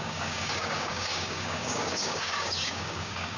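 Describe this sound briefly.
Electric cement mixer running with a steady hum as its drum tumbles dry lime and sand.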